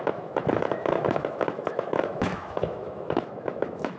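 Aerial firework shells bursting in a rapid barrage, a dense run of sharp bangs and crackles coming several a second in uneven clusters.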